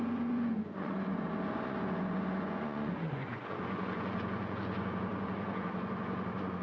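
Lobster boat's engine running under way. Its pitch drops a step about half a second in, slides lower again about three seconds in, then holds steady.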